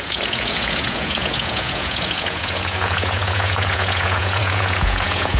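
Whole quails deep-frying in a wok of hot oil: a dense, steady sizzle with many fine crackles of spitting oil.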